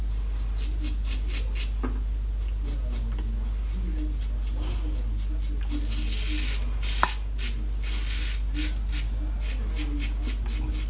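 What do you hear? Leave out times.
Karve CB safety razor strokes scraping through stubble and lather: many short, quick rasping scrapes, over a steady low hum.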